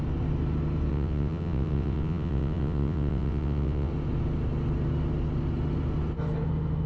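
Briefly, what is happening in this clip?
Semi-truck diesel engine running steadily under load while hauling a loaded trailer up a steep grade.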